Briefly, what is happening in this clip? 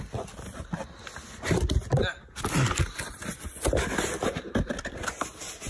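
Cardboard retail box being handled and pried open one-handed to slide a clock radio out: scraping and rustling with irregular taps and knocks.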